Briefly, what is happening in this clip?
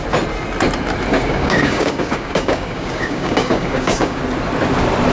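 MBTA commuter rail coaches rolling past, their wheels clacking irregularly over the rail joints.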